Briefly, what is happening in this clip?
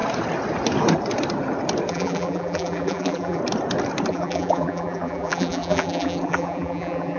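Water rushing and splashing along the hull of a Hobie Pro Angler 360 fishing kayak moving under pedal drive, with scattered light clicks.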